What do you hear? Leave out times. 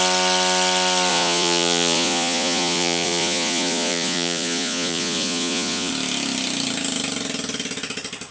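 Scroll Technologies scroll compressor running open with its top shell cut off, first with a fast mechanical rattle.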